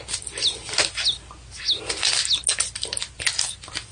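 Light clicking and tapping of plastic toy parts being handled, scattered irregularly, with a few short high squeaks in between.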